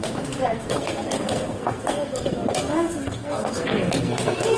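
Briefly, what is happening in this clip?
Wooden chess pieces being set down on boards and chess clock buttons being pressed during blitz games: many sharp, irregular clicks and knocks.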